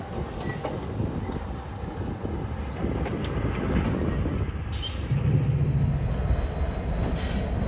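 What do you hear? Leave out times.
Diesel freight locomotives running slowly through a rail yard, with a steady low engine rumble. In the first part the wheels click over the rail joints; later come faint, thin squeals of wheels on curving track.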